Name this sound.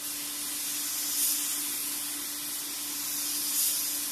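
spray gun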